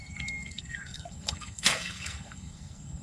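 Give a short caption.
A mesh crab trap splashes into a muddy creek and sinks.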